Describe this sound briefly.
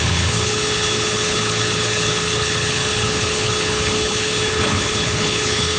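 Power drill spinning a rotary dryer-vent cleaning brush through the duct.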